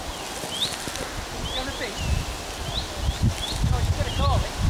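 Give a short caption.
Outdoor lakeside ambience: a small bird gives short rising chirps over and over.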